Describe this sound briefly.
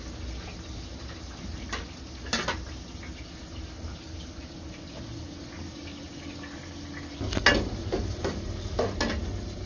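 Kitchen clatter of pots and dishes.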